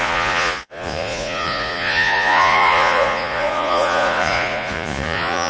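Live court sound of an indoor basketball game: the ball bouncing on the hardwood, with players' voices and crowd murmur echoing in the hall. The sound cuts out completely for an instant about half a second in, then resumes.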